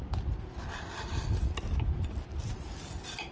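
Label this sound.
knife cutting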